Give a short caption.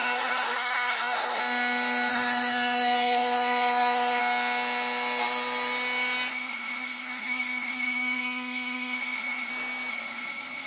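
Table-mounted router running with a steady whine as its Freud lock miter bit cuts a test profile along a hardwood board fed flat on the table.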